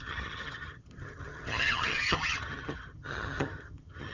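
A person breathing, one noisy breath after another, roughly one a second.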